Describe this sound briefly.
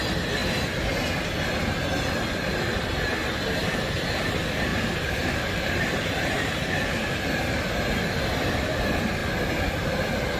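Freight train passing close by.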